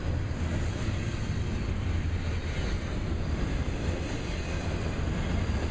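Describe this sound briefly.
Double-stack intermodal well cars of a freight train rolling steadily past: a continuous rumble of steel wheels on rail with clickety-clack over the joints and faint wheel squeal at times.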